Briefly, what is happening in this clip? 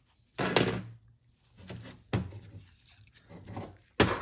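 Metal parts and tools clunking down on a steel workbench, a few separate thunks.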